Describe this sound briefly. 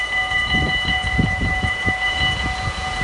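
Dutch level-crossing warning bells ringing with a rapid, even pulse: the crossing is closed for an approaching train.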